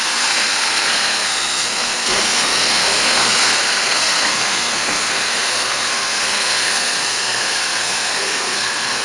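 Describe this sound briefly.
Oxy-fuel cutting torch with the cutting-oxygen trigger held, its jet hissing steadily as it burns through 1/8-inch steel plate.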